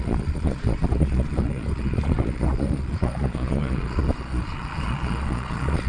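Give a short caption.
Small turbine engine of a radio-controlled model jet running: a loud rushing noise under a steady high whine.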